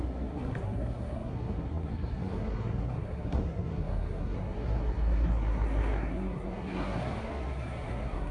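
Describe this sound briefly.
City street traffic.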